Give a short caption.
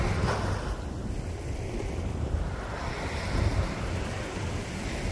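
Small waves washing up on a sandy shore, the rush swelling and fading, with wind buffeting the microphone.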